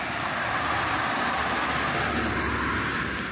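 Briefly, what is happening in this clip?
A car passing by on the road.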